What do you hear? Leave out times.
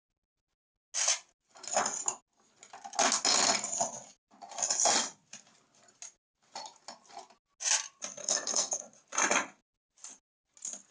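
Rustling and light clinking of small parts as a handful of removed transistors is handled in a crinkly packet: irregular short bursts.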